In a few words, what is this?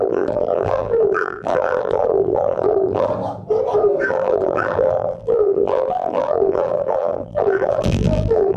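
dog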